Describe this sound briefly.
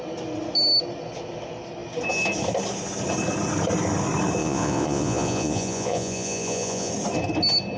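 Warehouse lift truck running as the operator drives it.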